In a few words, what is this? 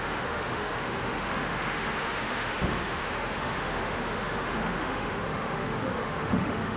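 snow plough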